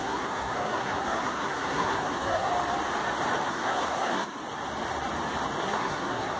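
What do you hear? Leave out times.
Floodwater from a burst water main rushing fast along a paved street.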